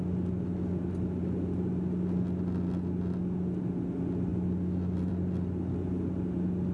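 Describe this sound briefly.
Cabin of a Bombardier Q400 turboprop in its climb: the steady drone of its two Pratt & Whitney PW150A engines and six-bladed propellers, with a constant low hum.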